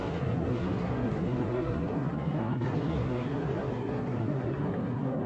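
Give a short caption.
Dense, continuous rumble of an aerial bombing, with bomb blasts running together.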